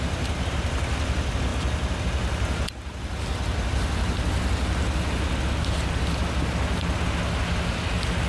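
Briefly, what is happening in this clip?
Low, steady drone of a large car ferry's engines as the ship comes in through fog.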